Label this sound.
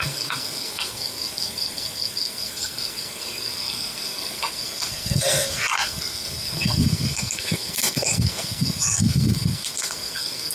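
insect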